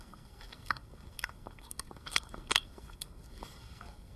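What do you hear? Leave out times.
Close-miked ASMR mouth sounds: irregular wet clicks and smacks like eating.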